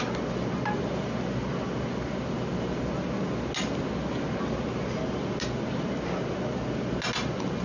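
Small sharp clicks and taps from a plastic tube of purple liquid glitter eyeshadow being handled and squeezed over clear slime in a glass tray, about seven in all, the loudest about three and a half seconds in, over a steady hiss.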